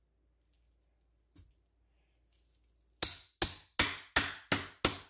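Metal meat tenderizer pounding a raw chicken thigh on a plastic cutting board: a run of about eight sharp, evenly spaced strikes, about three a second, starting about three seconds in.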